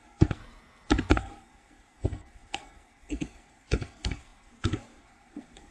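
Computer keyboard being typed on: about a dozen separate keystrokes, irregular and unhurried, one or two a second.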